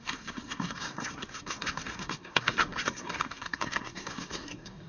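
Small stiff brush scrubbing a ball bearing from a lathe spindle in a tub of paraffin: rapid scratchy strokes with light clicks of metal, easing off near the end.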